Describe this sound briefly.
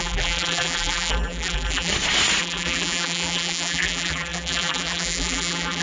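Packing wrap rustling and crinkling as a hand pulls it back from a guitar body in a cardboard box, with small clicks of handling throughout.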